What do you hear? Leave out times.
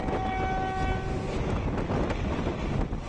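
Passenger train running at speed, heard from an open coach door as a steady rush of wind and wheel noise.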